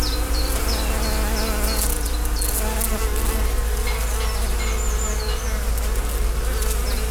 Field off Barric Lane, Eye, Suffolk, UK - crab apple tree in blossom with bees
a crab apple tree an isolated remnant of what once must have been a rich, diverse hedgerow, pruned hard into an odd L-shape against the chain link fence of the Research Station. This warm sunny day in April it is densely covered in thick pale pink blossom and swarming with bees of every shape and size; a stark and curious contrast with the silent monocrop that it sits adjacent to. Wren and Chiffchaff. Rusty, abandoned sugarbeet harvester shaken by the wind. The all pervasive background hum of the Research Station.
England, United Kingdom, 21 April 2022